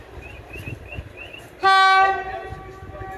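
Electric locomotive's horn giving one short blast just past halfway, a single steady note that dies away over about a second.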